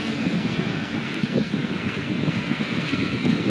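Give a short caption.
Inline speed skate wheels rumbling on a rink floor as skaters race by, with a few sharp clicks.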